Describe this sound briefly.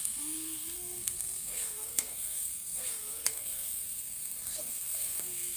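Halwa sizzling in a steel kadhai as it is stirred with a metal spatula: a steady frying hiss.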